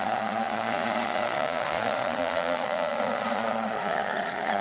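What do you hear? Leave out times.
Toyota Land Cruiser engine revving hard, its pitch rising and falling over and over, while the spinning rear tyres squeal and scrub through a smoky drift.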